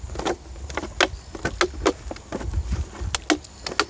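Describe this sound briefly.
Thin plastic PET bottle crackling and clicking irregularly as it is handled, slit along its side and the cut plastic pressed inward.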